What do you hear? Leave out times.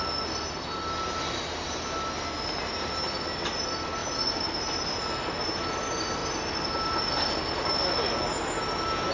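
Loud, steady machinery noise with thin, high metallic squealing tones that come and go over it.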